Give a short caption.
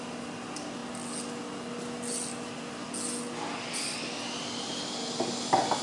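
Steel wrenches clicking and clanking on nuts as the hydraulic pump's mounting nuts are tightened to hold the new belt's tension.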